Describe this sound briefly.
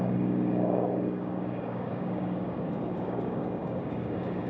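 F-86 Sabre's single jet engine running.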